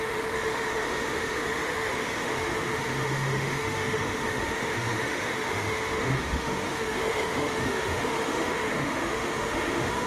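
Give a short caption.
A small steam locomotive on the move, heard from its footplate: a steady hiss and the rumble of the running gear, with a faint constant tone over it.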